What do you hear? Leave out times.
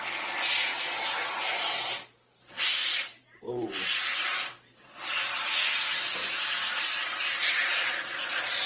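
An aerosol can of Great Stuff expanding foam hissing as foam is sprayed out through its straw nozzle, in long spurts broken by a few short pauses.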